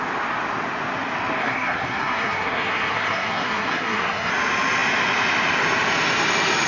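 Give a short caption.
Twin-engine widebody jet airliner on final approach.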